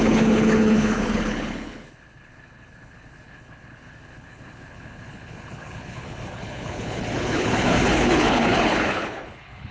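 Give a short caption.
Diesel locomotives with trains passing at speed in three clips cut together.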